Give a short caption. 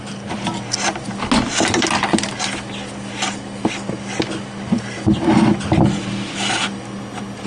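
Workbench handling noise while soldering wires in a helping-hands clamp: scattered clicks, light knocks and rubbing.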